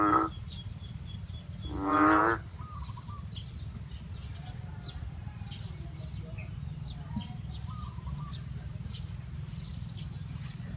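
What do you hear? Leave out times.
Frogs calling after rain.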